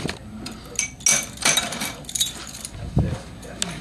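Keys jangling with a series of sharp metallic clinks and clanks, the loudest a little over a second in, and a short low thud a little after three seconds.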